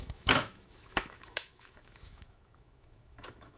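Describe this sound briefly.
Plastic vent-shade frame pieces clicking and knocking as they are pushed and fitted against a ceiling vent.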